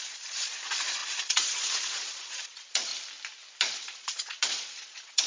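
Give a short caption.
Leafy branches and wooden poles rustling, crackling and knocking as they are handled by hand.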